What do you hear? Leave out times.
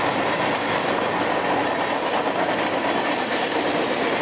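Norfolk Southern PR43C diesel locomotive's multi-chime air horn blowing for a grade crossing.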